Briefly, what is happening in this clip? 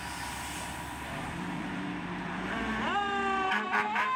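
Fire department ladder truck setting off on an emergency run.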